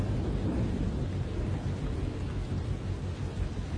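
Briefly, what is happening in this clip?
Thunderstorm: a constant rush of heavy rain and wind, with several loud rolls of thunder swelling up and fading.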